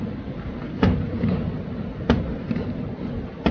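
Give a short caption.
Aerial fireworks shells bursting.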